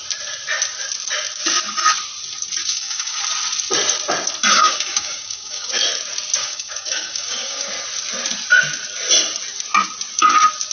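Kababs shallow-frying in ghee on a flat griddle pan, giving a soft, steady sizzle with light crackling. A metal slotted spatula scrapes and clatters against the pan as the kababs are turned, loudest around four and a half seconds in and again near nine and a half seconds in.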